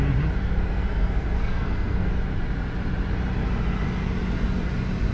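Steady low rumble of a car driving slowly, heard from inside the cabin: engine and tyre noise with a constant hum.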